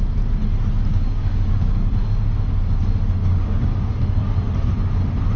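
Steady, deep rumble of the Great Lakes freighter Presque Isle's engines and propellers as its stern passes close by.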